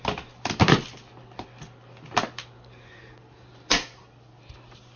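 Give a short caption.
Hoover bagless upright vacuum running with a steady low hum while it picks up birdseed from carpet.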